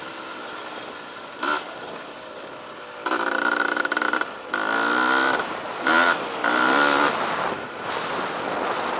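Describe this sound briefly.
Sport ATV engine revving hard in repeated runs as the quad accelerates, its pitch climbing with each burst of throttle and falling back between, heard from on board the machine.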